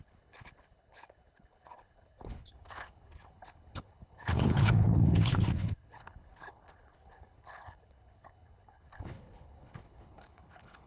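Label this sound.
shovel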